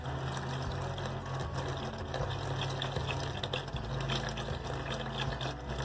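Chicken broth pouring in a steady stream into a hot enamelled cast-iron Dutch oven of diced potatoes, splashing and trickling onto the food, over a low steady hum.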